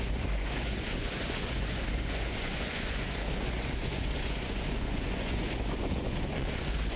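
Steady wind buffeting the microphone, over the hiss of choppy sea water.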